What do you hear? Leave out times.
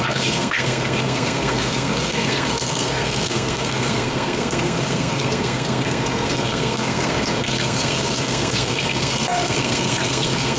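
Kitchen tap running steadily, the water splashing over a halved crab and the plastic cutting board as it is rinsed.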